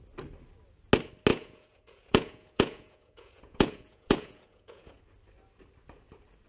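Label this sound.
pistol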